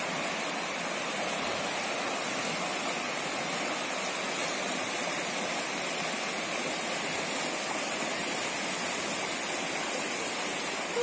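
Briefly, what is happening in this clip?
Steady rushing of a fast river over rapids.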